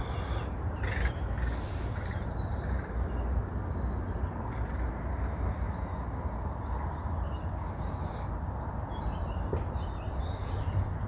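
Birds calling, with scattered short chirps over a steady low background rumble, and a single sharp knock near the end.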